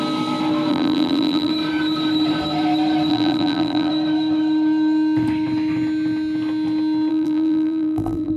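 Guitar amplifier feedback held as a loud, steady drone of several sustained tones, with a high whine on top. The low end drops away and the drone thins out near the end.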